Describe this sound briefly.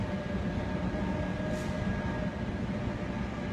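Steady hum of iron-foundry machinery with several held tones.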